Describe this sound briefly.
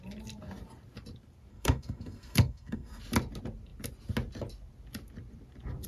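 Irregular light clicks and taps of a small plastic pry tool prying against a Canon EOS M camera's body.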